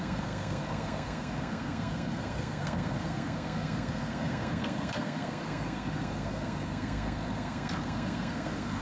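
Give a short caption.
JCB backhoe loader's diesel engine running steadily while the backhoe arm works the soil, with occasional sharp knocks.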